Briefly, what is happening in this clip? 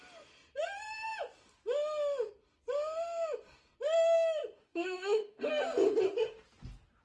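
A woman's drawn-out cries of disgust after gulping down a foul-tasting shot.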